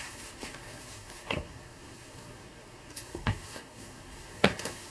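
Knocks and clacks of a 22-inch Penny plastic skateboard and sneakers on a hardwood floor as someone steps onto the board and shifts his weight on it: several separate knocks, the loudest near the end.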